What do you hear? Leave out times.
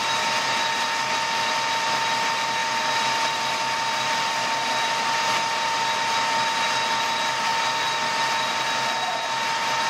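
Colchester lathe running under power while a ball-turning cutter cuts a copper bar.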